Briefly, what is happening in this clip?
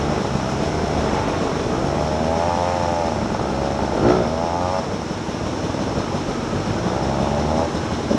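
Off-road motorcycle engines revving and easing off in short spells, the pitch swinging up and down as the dirt bikes pick their way up a muddy trail.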